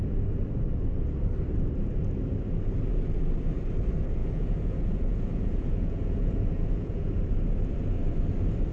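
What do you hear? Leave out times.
Car driving along a road, heard from inside the cabin: a steady low rumble of engine and tyre noise, with a few faint clicks.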